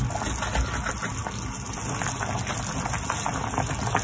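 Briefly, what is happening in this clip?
A pot of spicy zucchini and pork stew bubbling steadily at a boil, with a few short sharp knocks.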